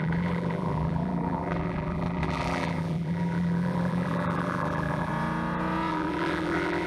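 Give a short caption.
Ford Shelby GT500's supercharged V8 under hard acceleration, rising in pitch through each gear and dropping back at several upshifts, heard from inside the open-top convertible with wind noise.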